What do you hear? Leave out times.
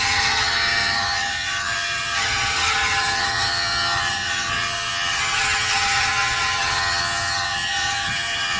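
Electric hair clippers running steadily while shaving a head down to a buzz cut, one even drone whose level wavers slightly now and then.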